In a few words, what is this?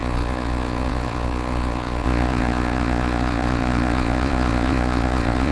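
truck engine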